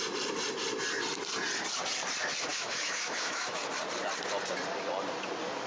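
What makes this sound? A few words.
scraping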